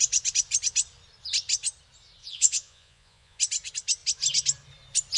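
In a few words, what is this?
songbird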